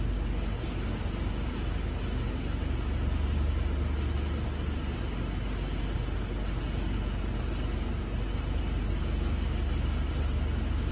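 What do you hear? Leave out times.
Steady low rumble of an idling heavy truck engine.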